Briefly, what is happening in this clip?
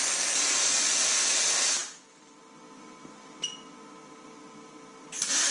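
Aluminum square tube being MIG welded with a spool gun.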